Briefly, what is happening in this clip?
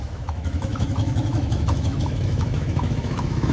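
A small motor vehicle's engine running close by, a steady low pulsing.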